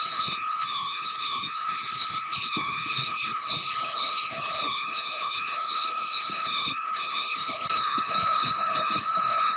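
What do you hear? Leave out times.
Handheld electric planer running at full speed with a high, steady whine as it shaves a wooden pole, with a scatter of clicks from the cutting.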